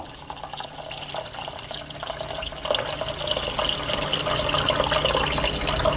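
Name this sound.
pouring water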